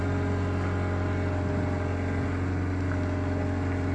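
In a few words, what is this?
engine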